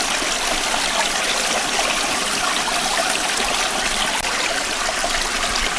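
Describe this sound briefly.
Small stream flowing: a steady rush and splash of water, mostly high and hissy with little deep rumble, unchanging throughout.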